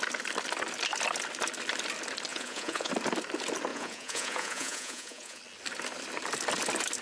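Santa Cruz 5010 full-suspension mountain bike descending a rough, rocky section: tyres clattering over rocks and roots, with a continuous rattle of chain and frame. The clatter eases briefly about three-quarters of the way through, then picks up again.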